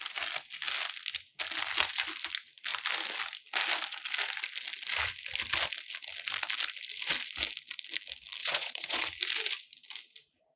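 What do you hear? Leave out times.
Clear plastic packaging sleeve crinkling and crackling as it is handled and pulled off a flexible gooseneck arm, in irregular spells with sharp crackles.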